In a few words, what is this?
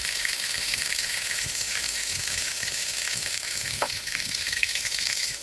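washing machine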